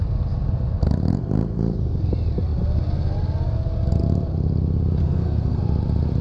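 2016 Indian Scout's V-twin engine running under way at road speed, a deep steady rumble that swells briefly about four seconds in.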